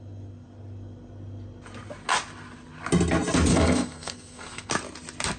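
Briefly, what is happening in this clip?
Kitchen handling noises over a faint steady hum.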